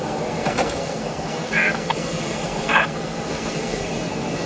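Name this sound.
car engine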